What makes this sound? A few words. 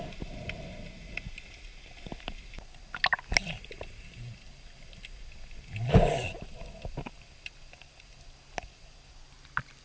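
water splash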